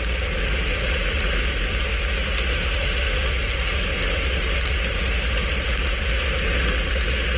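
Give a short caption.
Wind rushing over an action camera's microphone on a road bike moving at about 40 km/h.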